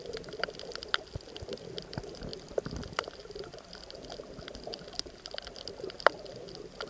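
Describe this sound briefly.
Underwater sound heard through a camera's waterproof housing: a muffled, shifting wash of moving water with many scattered sharp clicks.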